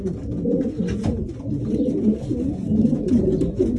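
Racing pigeons cooing in the loft: several low, wavering coos overlapping throughout.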